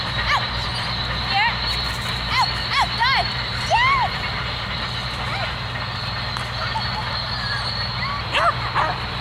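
Small dog yapping in short, high barks: a cluster between about one and four seconds in and a few more near the end, over a steady low hum.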